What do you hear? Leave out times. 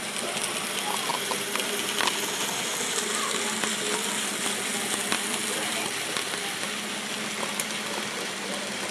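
HO-scale model trains running on a layout: a steady whirring hiss with a few light clicks.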